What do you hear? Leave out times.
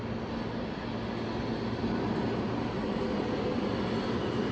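R160 New York City subway train pulling into the station and slowing to a stop: a loud rumble of wheels on rails.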